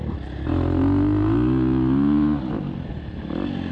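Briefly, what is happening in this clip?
Dirt bike engine revving up and down as it is ridden along a dirt trail, its pitch climbing and falling with throttle and gear changes, with other dirt bikes riding nearby.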